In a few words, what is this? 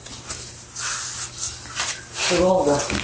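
sponge on clay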